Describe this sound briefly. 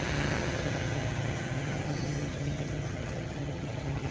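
Boat engine running steadily, with water rushing past the hull as the seaweed-collecting boat moves through the water.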